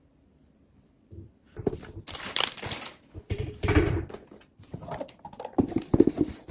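Knocks, taps and rustles of a MacBook Pro laptop and its cardboard box being handled during unboxing, starting about a second in.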